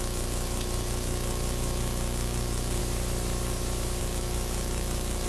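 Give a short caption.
Steady background hiss with a low hum and faint steady tones: the noise floor of a multi-generation VHS recording.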